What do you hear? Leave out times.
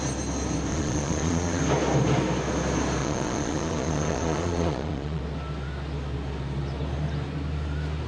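Boeing 777F freighter's twin GE90 turbofans at takeoff thrust, a steady low jet roar as the aircraft climbs away after liftoff.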